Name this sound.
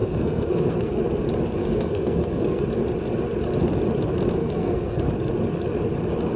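wind noise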